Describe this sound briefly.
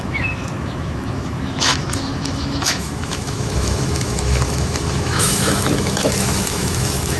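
Scattered metal clinks of a hinged wire grill basket being handled over a charcoal fire pit, over a steady low hum.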